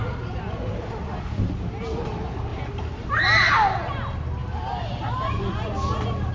Montreal: Westmount municipal pool - Westmount municipal pool
equipment used: Marantz
Kids playing at Westmound municipal pool
QC, Canada, 27 June 2009